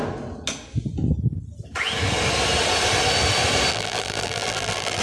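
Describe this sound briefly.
Metal clanks and knocks as the Rothenberger pipe threading machine is worked by hand.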